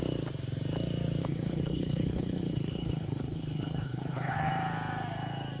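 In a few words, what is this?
motorcycle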